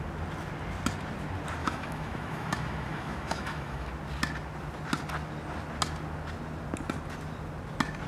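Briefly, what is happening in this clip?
Tennis ball struck by racket strings and bouncing on the court in a steady rally.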